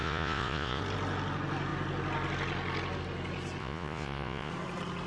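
Curtiss Jenny biplane passing overhead, its water-cooled V8 engine and propeller running steadily and fading slightly over the last couple of seconds.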